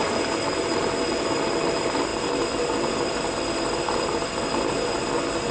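Steady room tone: an even background hiss with a faint constant hum, and no distinct sounds.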